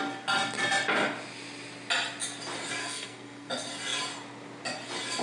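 Knife blade scraped in short strokes across the glazed face of a ceramic tile, sharpening and polishing the edge. The strokes come one or two a second, loudest in the first second and a half.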